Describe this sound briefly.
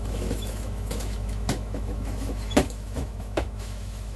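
A cardboard shipping box being unpacked by hand: plastic wrap and packing rustling, cardboard flaps handled, with scattered clicks and knocks.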